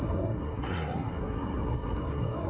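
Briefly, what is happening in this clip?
Steady low rumble of road and engine noise inside a moving car's cabin.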